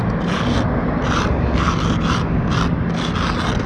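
Felt tip of a paint marker scraping across rough concrete in a quick series of short strokes, roughly two or three a second, as letters are written. A steady low rumble runs underneath.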